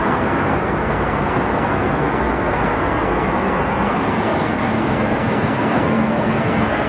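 Double-decker buses' diesel engines running in an enclosed bus station, a steady dense rumble. A steadier engine tone comes in about four and a half seconds in as a bus pulls in.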